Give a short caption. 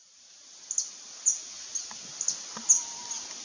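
Violet sabrewing (a large hummingbird) calling.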